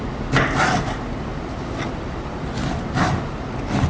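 Kitchen knife slicing through a sweet pepper onto a wooden cutting board: a few short, irregular cutting strokes and knife taps on the board.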